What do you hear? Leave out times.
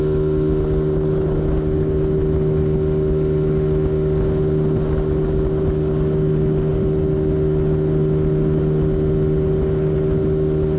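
50cc GY6 four-stroke scooter engine running steadily at full throttle at its top speed of about 35 mph, with wind rushing past.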